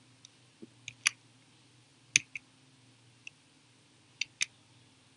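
Several faint computer mouse clicks, single and irregularly spaced, over near-silent room tone.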